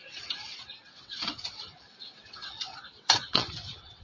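Footsteps across a steel rebar mesh over roof-slab formwork: scattered light clinks and ticks of the bars, with two sharp metal knocks in quick succession about three seconds in.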